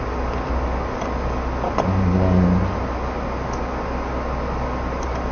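Steady low hum of office room noise, with a short low pitched hum about one and a half seconds in and a few faint computer keyboard clicks later on.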